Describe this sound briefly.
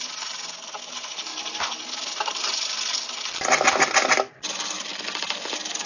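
Toothbrush bristles scrubbing a rusty metal model-truck chassis part through soapy foam, in runs of quick back-and-forth strokes.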